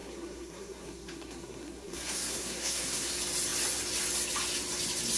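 Kitchen tap turned on about one and a half seconds in, then water running steadily.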